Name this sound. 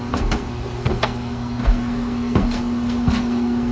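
footsteps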